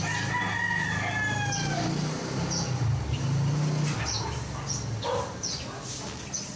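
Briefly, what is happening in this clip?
Roosters crowing several times.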